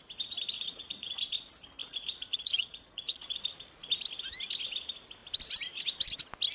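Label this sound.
goldfinch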